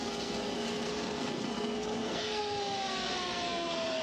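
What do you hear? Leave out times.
Kubota U35-4 mini excavator's diesel engine running steadily under the whine of the Express Steel brush cutter's blade.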